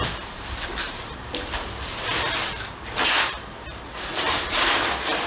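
White protective packing wrap rustling and crinkling as it is pulled off a computer monitor, with two louder surges of rustle about three seconds in and around four and a half seconds in.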